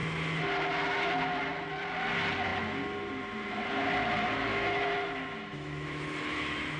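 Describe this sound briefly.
Engines of the chase vehicles running steadily at speed, with stretches of tyre squeal. The pitch of the engine drone changes at each cut between vehicles.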